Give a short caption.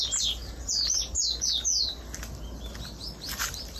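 A small bird singing: two runs of quick, high chirps, each note falling in pitch, with light scattered clicks and a low steady hum underneath.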